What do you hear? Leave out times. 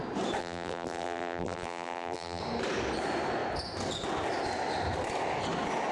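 Squash rally: the ball cracking off rackets and smacking against the court walls in quick irregular strikes, with short high squeaks of court shoes on the wooden floor, echoing in the enclosed court.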